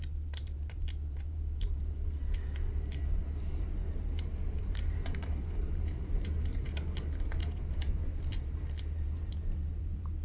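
Irregular light clicks and crinkles of a paper-backed adhesive dust-removal sticker being dabbed and pressed against the back of an iPad to lift dust, over a steady low hum.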